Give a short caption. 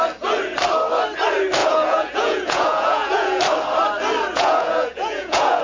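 Matam.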